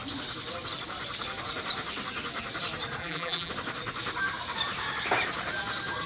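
German Shepherd dog panting quickly and evenly with its mouth open, close to the microphone. A single short, sharp, louder sound comes about five and a half seconds in.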